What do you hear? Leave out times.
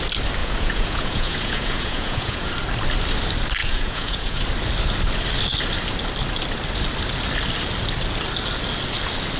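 Water lapping gently against a kayak's hull, with a few light clicks and taps.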